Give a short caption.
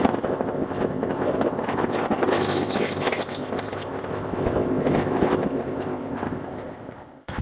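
Wind buffeting the camera microphone.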